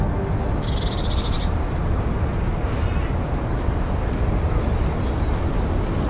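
Outdoor countryside ambience over a steady low background noise: an insect gives a short, fast-pulsing trill about half a second in, and a small bird calls a few high chirps and then a quick run of about five short notes around three and a half seconds in.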